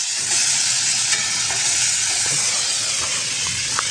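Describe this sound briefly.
Thick-cut bacon frying in a cast-iron skillet.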